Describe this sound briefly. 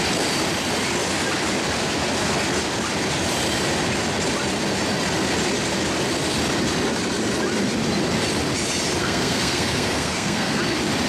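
Two freight trains rolling past side by side: loaded coal hopper cars on the near track and an intermodal train of truck trailers on flatcars beyond. Steady loud noise of steel wheels on rail, with clickety-clack and a faint high wheel squeal now and then.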